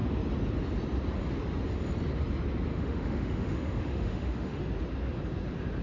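Freight train cars rolling across a railway bridge: a steady, even rumble of wheels on rail.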